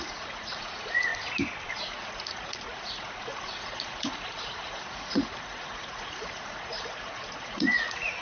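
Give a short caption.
Plastic building bricks being handled and snapped together.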